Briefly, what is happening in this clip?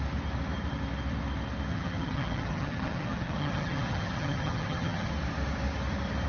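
Diesel engine of a track-maintenance machine running steadily, a heavy low hum.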